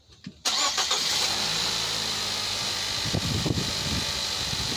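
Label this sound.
car engine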